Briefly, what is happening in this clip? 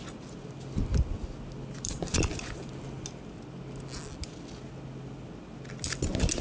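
Multigrip pliers working the spring hose clamps and rubber hoses on a washing machine's water inlet valve: scattered metallic clicks and knocks.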